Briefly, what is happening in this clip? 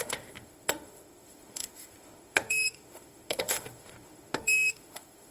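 Torque wrench beeping as each lug nut reaches 130 foot-pounds.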